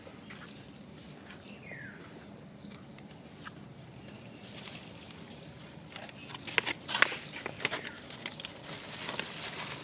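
Long-tailed macaques moving about on bare ground: scattered short scuffs and clicks, loudest a little past the middle, with a short falling squeak about one and a half seconds in.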